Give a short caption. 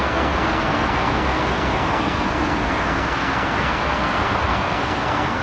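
Jet engine noise of landing widebody freighters. First a Boeing 777-200F, its engine tones slowly dropping in pitch.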